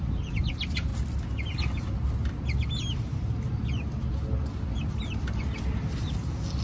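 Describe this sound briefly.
Young chickens (pullets) making short, high peeping calls at irregular intervals, over a steady low rumble.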